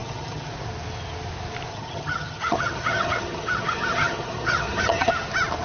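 Birds calling outdoors: a run of short, repeated arching notes begins about two seconds in and continues, with a few sharp clicks in the second half.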